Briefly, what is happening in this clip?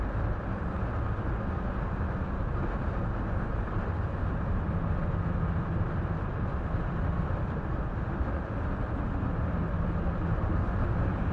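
Steady road and tyre noise of a car driving, heard from inside the cabin through a dashcam's microphone, with a faint steady hum.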